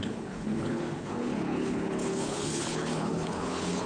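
A man softly humming a low, wandering tune. About two and a half seconds in there is a brief rustle of cloth or skin contact.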